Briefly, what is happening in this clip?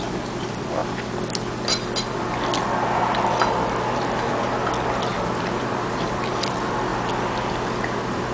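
Scattered small clicks and taps of a toddler eating from a stainless steel bowl on a plastic high-chair tray, with soft chewing.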